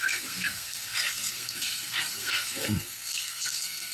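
Paper rustling and shuffling close to a desk microphone: a run of irregular short crackles.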